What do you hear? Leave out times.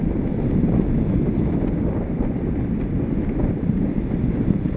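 Steady low rumble of wind buffeting the microphone of a camera mounted on the outside of a moving car, mixed with the car's road noise.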